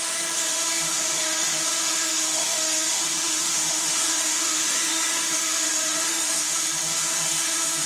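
DJI Mavic Mini quadcopter hovering, its four propellers giving a steady, even-pitched buzzing whine.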